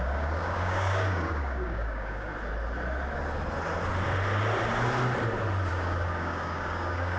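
Kia Carnival's 2.9-litre J3 four-cylinder common-rail diesel running just after start, revved and held at about 2,500–3,000 rpm, with a brief dip about two seconds in. The freshly rebuilt number-one fuel injector is knocking, clearly heard at these revs.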